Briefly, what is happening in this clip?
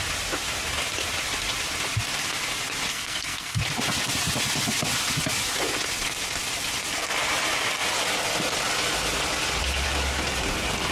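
Shrimp and chopped onion sizzling in a non-stick frying pan, a steady hiss with many sharp pops and crackles, and a wooden spoon stirring and scraping the pan.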